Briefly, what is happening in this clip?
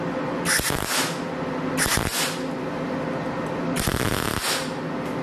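MIG welder laying tack welds.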